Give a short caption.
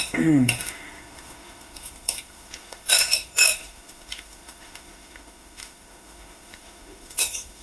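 Metal fork clinking and scraping against a plate, with quiet chewing between the clinks.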